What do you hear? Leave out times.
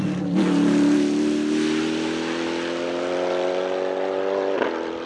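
Arrinera Hussarya GT3's LS3 V8 race engine passing and accelerating hard away, its pitch climbing steadily through a gear.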